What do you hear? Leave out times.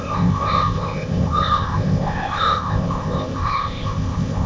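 A low steady noise with birds calling repeatedly in the background.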